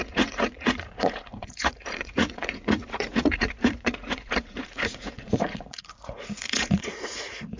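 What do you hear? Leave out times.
Close-miked chewing and crunching of food, with many quick crisp crunches and wet mouth clicks and a few brief pauses.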